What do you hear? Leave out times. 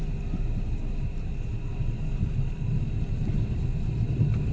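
Car engine running steadily with low road rumble, heard from inside the car, with a few faint clicks.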